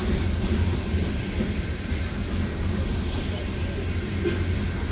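Union Pacific freight train's cars rolling past close by: a loud, steady low rumble of steel wheels on rail.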